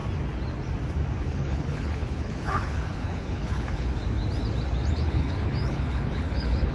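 Small birds chirping, a few high chirps from about halfway through that come more often near the end, over a steady low rumble of background noise.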